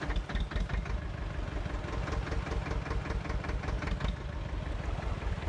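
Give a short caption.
Same tractor's diesel engine running steadily with a fast, even putter as the tractor works its way through a shallow, stony river.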